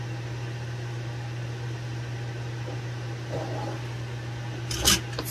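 Steady low hum while a soldering iron reheats a solder joint on a QS8 connector, which makes no sound of its own. Near the end there is a sharp knock and clatter as the iron is taken away from the joint.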